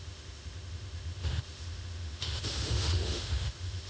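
Low, steady rumble on the courtroom microphone feed, with faint rustling from a little past halfway.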